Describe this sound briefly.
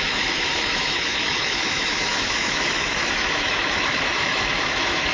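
Band sawmill machinery running steadily, with a constant high whine over a noisy rush.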